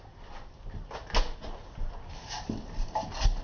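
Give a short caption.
Irregular knocks and clatter on the wooden planks of a small hut. There are about four sharp strikes.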